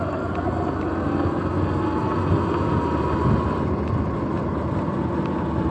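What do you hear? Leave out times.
Sur-Ron X electric dirt bike under way.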